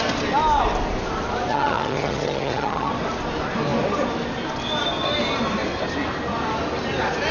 Centro de Bogotá, Desde carrera 7 con calle 16 hasta la zona de libreros y vendedores ambulantes, carrera 9 con calle 16 un miercoles a las 11:30 am, Grabadora Tascam DR-40.
Bogotá, Colombia, 27 June 2018